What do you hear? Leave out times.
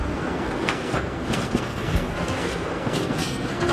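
Freight train of tank wagons rolling past close by, the wheels clicking over rail joints in a repeated beat.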